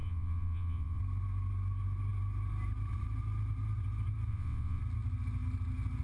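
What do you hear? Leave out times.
Motorcycle engine running as the bike rides along a street, recorded from a camera on the bike. Its pitch rises slowly.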